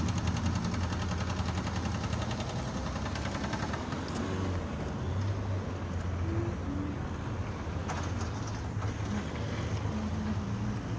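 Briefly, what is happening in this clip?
Road traffic passing close by: car engines running and tyre noise on the road.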